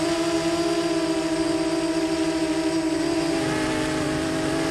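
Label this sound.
quadcopter motors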